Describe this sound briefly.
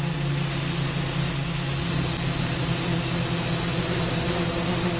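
The TX8 octocopter's eight 880kv brushless motors and 10x4.7 propellers hum steadily in flight, heard from the onboard camera, their pitch shifting slightly as the throttle changes.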